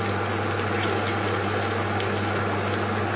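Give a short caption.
Stir-fried carrots and beans sizzling steadily in a frying pan over a gas flame, an even hiss with a constant low hum underneath.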